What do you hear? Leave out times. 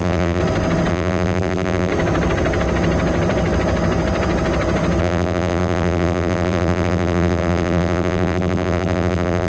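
Helicopter in flight.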